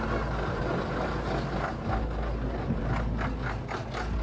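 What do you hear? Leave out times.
Truck engine running with a steady low rumble.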